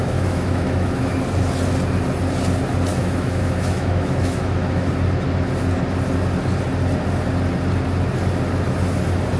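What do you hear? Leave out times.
A machine running steadily nearby: an even, unchanging low drone.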